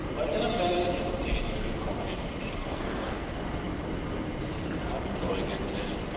munich main station, hall - Munich main station, hall
recorded june 6, 2008.- project: "hasenbrot - a private sound diary"
Munich, Germany